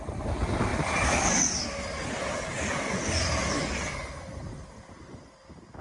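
Grand Central diesel passenger train passing at speed on the main line: a rush of wheel and engine noise that is loudest about a half to one and a half seconds in, then fades away as the train recedes.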